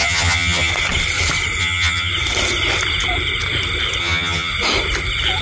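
Steady chorus of night insects trilling, with a few faint clicks in the first second and a short rustle about five seconds in.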